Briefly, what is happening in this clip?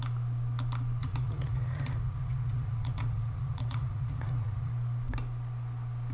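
Irregular computer mouse clicks as faces are picked on screen, over a steady low hum.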